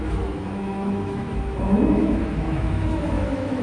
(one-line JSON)
{"title": "Sanmin Park - Community Centre", "date": "2012-03-29 16:18:00", "description": "in the Community Centre, Living in the vicinity of the old people are gathering and singing, Sony ECM-MS907, Sony Hi-MD MZ-RH1 (SoundMap20120329- 28)", "latitude": "22.65", "longitude": "120.30", "altitude": "11", "timezone": "Asia/Taipei"}